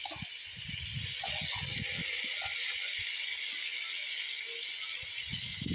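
Boiled githeri grains scooped out of an aluminium pot with a plastic lid and tipped into a metal cooking pot: scraping, rattling and low knocks of plastic and grains against metal. The knocking is louder and denser near the end, over a steady hiss.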